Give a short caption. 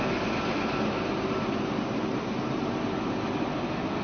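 Mark 3 coaches of an InterCity 125 High Speed Train rolling slowly past on the rails: a continuous rumble with a steady drone.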